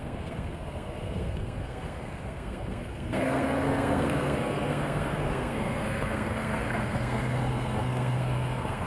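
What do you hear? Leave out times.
Wind rushing over the microphone of a camera carried on a moving bicycle, mixed with road traffic passing alongside.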